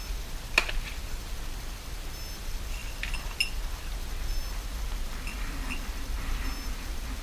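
Small fishing tackle being handled: a sharp click about half a second in, then a few faint ticks as wire is threaded through a metal leader sleeve, over a low steady hum.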